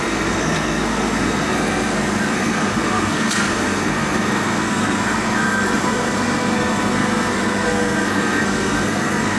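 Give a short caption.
Workshop machinery running.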